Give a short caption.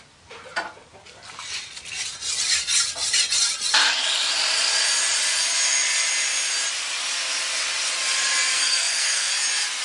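Large forged steel knife blade rubbed back and forth on a sharpening stone. After a few separate strokes it becomes a harsh, continuous grinding hiss that swells and dips.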